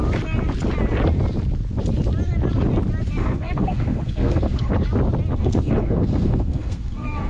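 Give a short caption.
Wind buffeting the microphone, a loud steady low rumble, with footsteps on a dry dirt path.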